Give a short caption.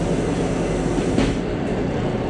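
Suburban passenger train running along the track, heard from inside its vestibule.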